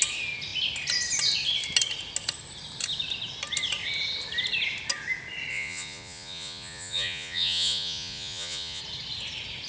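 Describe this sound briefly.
Woodland birds singing, with many short chirps and phrases throughout.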